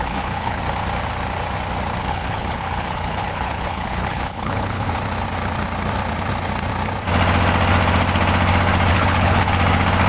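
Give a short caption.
Inboard engine of a wooden pompong motorboat running steadily under way, with water rushing along the hull.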